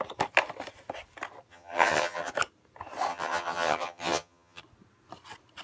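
Cardboard retail box being opened by hand and a clear plastic clamshell tray slid out of it: a run of sharp clicks, then two longer scraping, rustling stretches, fading to a few faint ticks near the end.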